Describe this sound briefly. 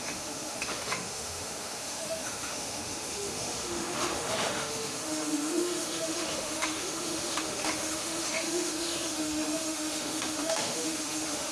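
Steady sizzling hiss of chicken tenders deep-frying in hot oil, with scattered sharp clicks and pops.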